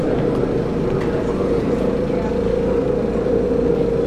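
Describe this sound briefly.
City background noise: a steady wash of traffic with indistinct voices, a constant hum and a few faint clicks.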